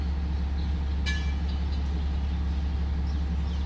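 Heavy diesel truck engine idling with a steady low rumble. A brief high-pitched toot sounds about a second in.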